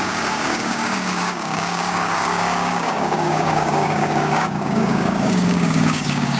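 Modified off-road 4x4 engine revving hard at high throttle, the revs rising and falling as the truck drives through mud and dirt. A brief drop in loudness about four and a half seconds in.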